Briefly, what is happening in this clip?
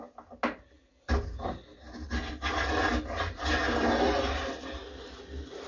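A hand tool scraping and rasping the wood of a rifle stock's barrel channel, removing wood to shape the channel. A few light knocks come first.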